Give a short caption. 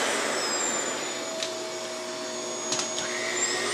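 Toshiba VC-CF30R cyclone canister vacuum running steadily on its low setting with a whining motor.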